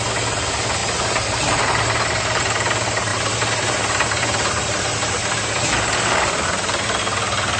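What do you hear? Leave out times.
Borewell drilling rig running steadily: engine noise with a knocking, over a broad hiss of air and water blowing out of the borehole as the bore yields water.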